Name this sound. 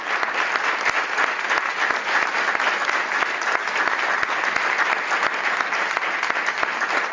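applause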